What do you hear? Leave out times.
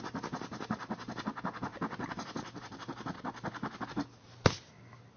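Scratch-off lottery ticket being scratched.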